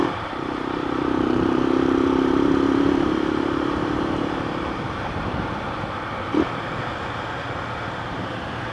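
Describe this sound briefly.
Honda CBX 250 Twister's single-cylinder four-stroke engine accelerating under the rider.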